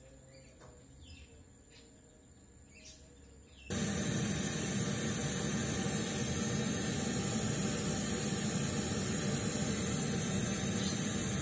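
Steady hiss of measurement test noise that cuts in suddenly about a third of the way in, played through a custom line-array box with two 10-inch drivers and a tweeter sounding together, to measure their combined frequency response across the crossover. Before it starts, faint bird chirps.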